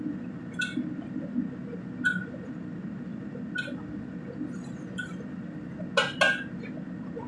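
Metal wok ladle clinking against a wok while stir-frying, with a clink about every one and a half seconds and two louder clanks in quick succession near the end. A steady low hum runs underneath.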